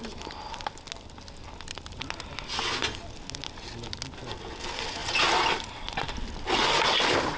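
Open wood fire crackling, with sharp pops throughout and three louder rushing bursts of noise, about two and a half, five and six and a half seconds in.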